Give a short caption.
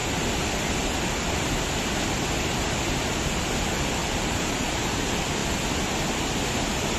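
Whitewater rapids of the Kaveri River rushing over rocks: a loud, steady rush of water.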